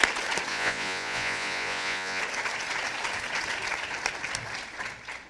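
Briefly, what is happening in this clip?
Audience applauding: many hands clapping.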